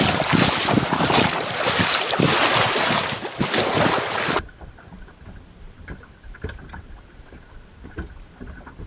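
Wind buffeting the microphone, a loud rushing noise that cuts off abruptly about four and a half seconds in. The rest is quiet, with faint scattered clicks and knocks.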